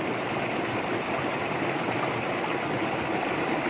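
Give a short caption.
Stream water running steadily, an even rushing.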